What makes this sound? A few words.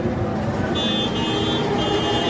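car horn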